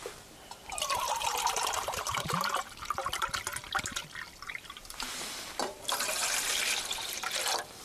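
Water poured into a metal mug and tipped into a cooking pot, trickling and splashing in about three pours.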